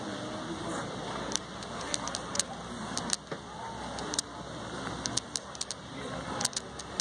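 Outdoor crowd ambience: faint distant voices over a steady low background rumble, with scattered sharp clicks throughout.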